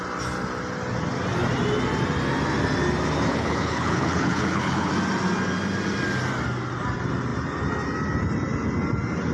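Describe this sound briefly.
Street traffic: a city bus's engine running loud as it passes and pulls away, and a siren slowly rising and falling over the top.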